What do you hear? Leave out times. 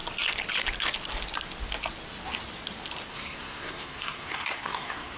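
A dog chewing and crunching carrot right at the microphone.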